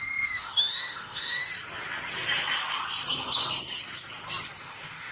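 Baby macaque squeaking: a run of about five short, high, rising-and-falling squeaks in the first two seconds, then two sharper, higher and louder chirps near the middle.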